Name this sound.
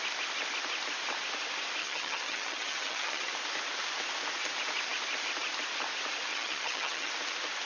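stream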